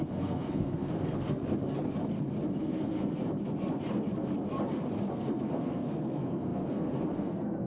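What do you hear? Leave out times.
Steam locomotive running.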